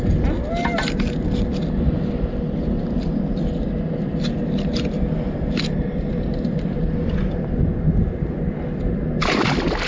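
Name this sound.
fish splashing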